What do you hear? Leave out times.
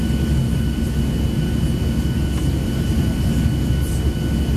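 Cabin noise of a Boeing 737-700 in the climb after takeoff: its CFM56-7B jet engines and the airflow make a steady low rumble with a thin, steady high whine over it.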